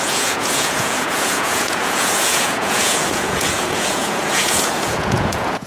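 A gloved hand rubbing oil around the inside of an old 19th-century cast iron Dutch oven: a steady scratchy scrubbing that swells and fades with each stroke, with a few small clicks, stopping near the end.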